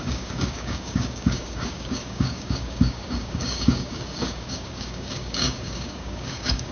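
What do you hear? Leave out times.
Chef's knife tapping and scraping on a plastic cutting board as the skin and bones are worked off a salmon fillet: irregular soft knocks.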